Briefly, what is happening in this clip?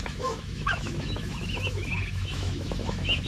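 Poultry in a pen: ducklings and chickens peeping and clucking in short scattered chirps over a steady low hum.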